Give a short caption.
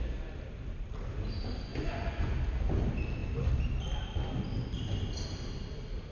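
Futsal play on a wooden sports-hall floor: sneakers squeaking in short high chirps, the ball thudding off feet and floor, and players calling out, all echoing in the large hall.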